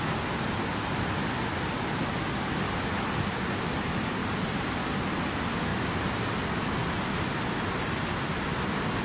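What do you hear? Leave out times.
Fast mountain river rushing over rocks, a steady, unchanging hiss of whitewater.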